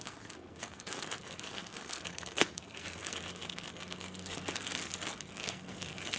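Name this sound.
plastic bag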